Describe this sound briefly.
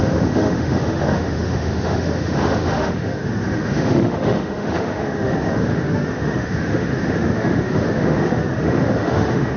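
Motorcycle ridden at speed, heard from the rider's seat: the engine running under way with wind rushing over the microphone.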